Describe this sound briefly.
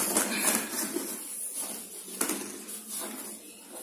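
Plastic packing straps on a cardboard box being pulled and cut with scissors: irregular scraping and rustling.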